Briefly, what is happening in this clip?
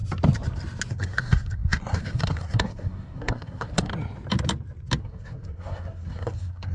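Scattered small clicks, clinks and rattles of hand work on parts and wiring connectors under a pickup's dashboard.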